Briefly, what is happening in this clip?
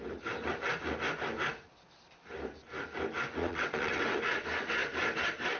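Hand saw cutting through a piece of wood clamped in a bench vise, in rapid back-and-forth rasping strokes.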